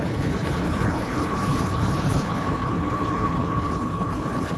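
Fire engine running steadily while pumping water to a charged hose line, a dense low drone with a thin steady high whine joining about half a second in.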